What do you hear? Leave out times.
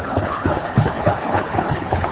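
A child's feet kicking and splashing in lake water while he rides a bodyboard: a quick, irregular patter of small splashes.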